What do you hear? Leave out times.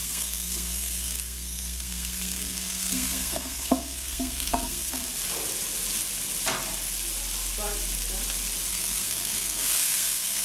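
Shredded cabbage sizzling in a hot aluminium pot as a wooden spoon stirs and scrapes through it.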